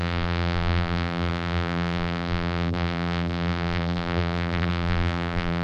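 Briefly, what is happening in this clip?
Steady rain falling: an even hiss with scattered individual drops ticking.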